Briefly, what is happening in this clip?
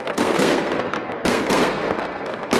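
Dense barrage of fireworks.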